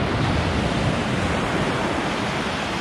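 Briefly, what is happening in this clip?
Sea surf washing on a sandy beach, a steady rushing hiss.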